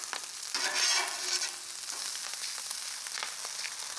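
Rice sizzling on a hot flat-top griddle, with sharp pops of grains popping like popcorn because the griddle is still a little too hot. A metal spatula scrapes across the griddle about a second in.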